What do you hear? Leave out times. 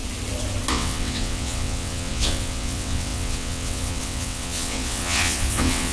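Mutton and thick masala sizzling in a clay pot, a steady soft hiss, with about half a dozen sharp clicks and knocks scattered through.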